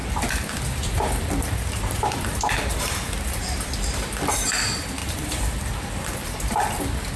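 Rain dripping on a porch: single drops landing at irregular intervals, two louder drips about four and a half and six and a half seconds in, over a low steady rumble.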